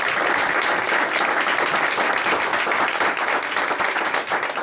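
Audience applauding: many hands clapping in a dense, even patter that slowly thins toward the end.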